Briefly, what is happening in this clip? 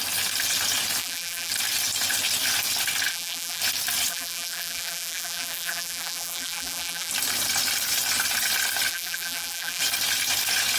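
Bone-in beef short ribs deep-frying in hot oil in a small pot: a steady, dense sizzle and crackle.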